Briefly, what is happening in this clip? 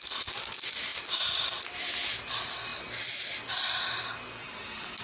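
Plastic wrapper of a strawberry wafer bar crinkling and rustling as it is torn open and the wafer is pulled out, in a run of irregular crackly bursts.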